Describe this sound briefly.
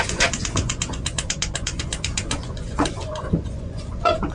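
Hens pecking and scratching in the coop: irregular taps and clicks.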